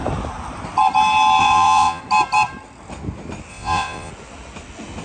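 Horn of an approaching Sóller Railway train sounding for the level crossing: a brief toot at the start, a long blast of about a second beginning a second in, two quick toots, then one more short toot near the four-second mark.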